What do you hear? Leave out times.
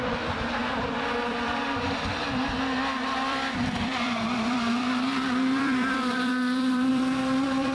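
Rally car engines at hard throttle on a tarmac special stage, in a run of separate passes.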